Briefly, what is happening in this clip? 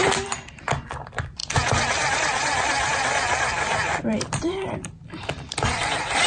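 Cordless impact driver running in two short bursts as it tightens disc brake rotor bolts, with a few knocks of the tool and socket between them.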